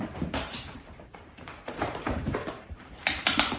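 Kittens' paws and claws scrabbling on a felt cat tunnel and a hard floor as they wrestle: irregular scratching and rustling, with a quick cluster of sharper clicks about three seconds in.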